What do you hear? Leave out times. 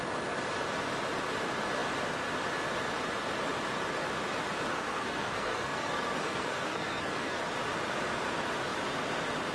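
Steady, loud noise inside a helicopter cabin in flight, with a faint high whine running through it.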